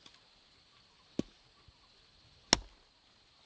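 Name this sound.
hoe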